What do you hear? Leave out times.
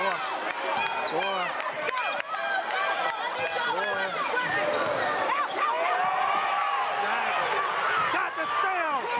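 Basketball game sounds in a gym: a basketball bouncing on the hardwood court among many overlapping voices of players and spectators, with a few sharp thuds.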